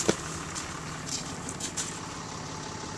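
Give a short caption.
A vehicle engine idling steadily, with two short sharp knocks.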